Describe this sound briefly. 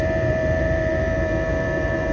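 Jet airliner cabin noise during the climb after takeoff: the turbofan engines' steady low rumble with a steady whine over it.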